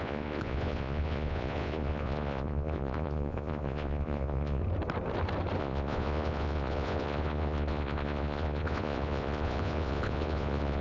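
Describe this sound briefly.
Wind rushing over the microphone of a bicycle-mounted camera on a fast wet descent, over the hiss of tyres on the rain-soaked road.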